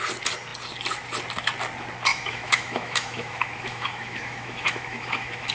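Close-miked chewing of lobster tail meat with open-mouthed lip smacking: an irregular run of wet clicks and smacks, several a second, over a low steady hum.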